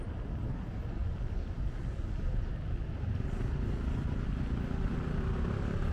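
Street traffic: a steady rumble of passing cars and motorcycles, with a brief high-pitched tone near the end.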